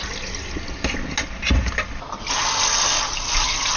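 Soaking water splashing out of a stainless steel bowl into a kitchen sink, with a few sharp knocks, the loudest a little under halfway through. From a little past halfway, a kitchen tap runs steadily into the bowl to rinse the soaked semi-dried fish.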